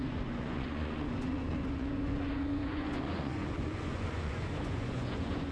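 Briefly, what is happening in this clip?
Motorcycle engine under acceleration.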